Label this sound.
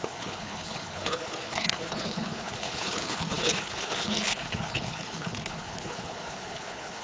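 rustling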